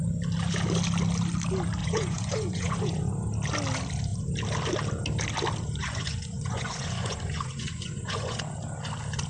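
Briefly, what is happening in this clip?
Muddy water sloshing and splashing, with mud squelching, as hands dig and feel through the bottom of a shallow, flooded rice-field pool.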